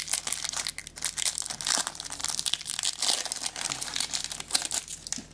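Foil trading-card booster pack being torn open and crinkled by hand: a dense run of crackling that dies down about five seconds in, with one short crinkle near the end.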